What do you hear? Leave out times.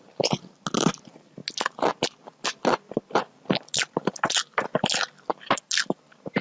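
A person chewing crunchy food with the mouth.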